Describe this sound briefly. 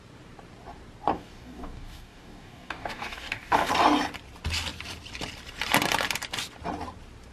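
Clear plastic zip bag crinkling and rustling in several bursts as gloved hands open and handle it.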